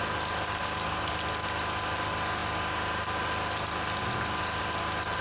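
Steady low background hum with a few faint steady tones, even throughout: room tone.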